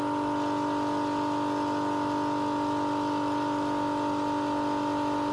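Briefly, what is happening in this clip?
Milwaukee transfer pump running steadily with a motor whine, pumping condensate water out of an HVAC drain pan into a sewer trap.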